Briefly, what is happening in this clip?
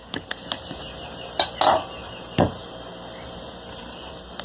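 Kitchen knife cutting through a tiny watermelon on a glass plate: a string of sharp clicks and taps as the blade goes through the rind and knocks the plate.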